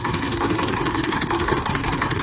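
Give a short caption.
Small engine of a cart-mounted sugarcane juice crusher running steadily and driving the crushing rollers.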